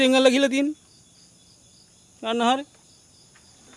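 Crickets chirring faintly and steadily in high-pitched bands. A voice speaks over them in the first second and again briefly past the middle.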